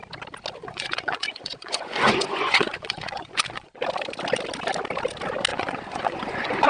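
Irregular metal clicks and scrapes of a wrench working the bolts of a motorcycle engine's stator cover, with a few sharper clicks near the end.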